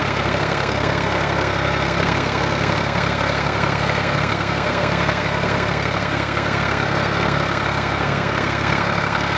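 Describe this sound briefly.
Tractor engine running at a steady, unchanging speed while driving.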